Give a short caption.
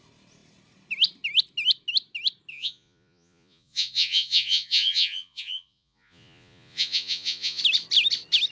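Prenjak lumut songbird singing.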